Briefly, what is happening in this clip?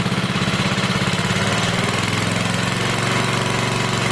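5 hp Briggs & Stratton single-cylinder engine of a portable generator running steadily at governed speed on its freshly cleaned and rebuilt carburetor.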